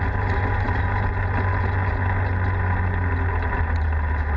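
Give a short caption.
Polaris RZR 4 side-by-side's engine running steadily under way on a dirt road, a loud, even drone heavy in the low end, with only slight changes in engine speed, heard from a camera on the vehicle.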